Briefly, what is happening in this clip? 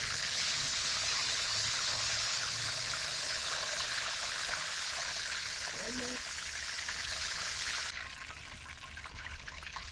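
Bluegill and yellow perch fillets, breaded in cracker meal and cornmeal, deep-frying in hot vegetable oil.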